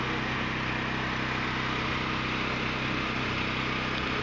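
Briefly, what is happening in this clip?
Small engine running steadily at a constant speed, an even hum with no change in pitch or load.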